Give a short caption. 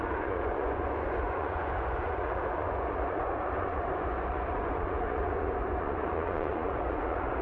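Airbus A380 jet engines running, a loud, steady jet noise with a faint steady whine and a low rumble underneath, neither rising nor falling.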